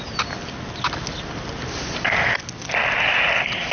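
Police radio scanner giving two short bursts of static a little past halfway, with a few faint clicks.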